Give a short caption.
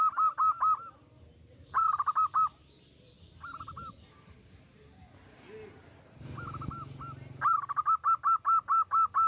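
Female zebra dove (perkutut) lure call.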